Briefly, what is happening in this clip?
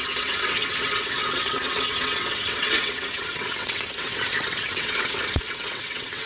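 Hot oil sizzling in an aluminium pot.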